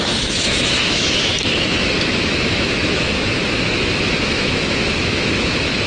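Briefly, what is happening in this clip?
Whitewater of a large Class 9 river rapid rushing steadily.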